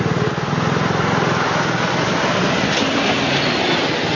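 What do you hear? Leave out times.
Street traffic, led by a heavy truck's diesel engine running close by as its semi-trailer rolls slowly past, a steady low throb.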